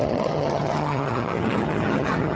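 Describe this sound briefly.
A pair of Dassault Rafale fighter jets, twin Snecma M88 engines each, passing overhead with a loud jet roar shot through with crackling.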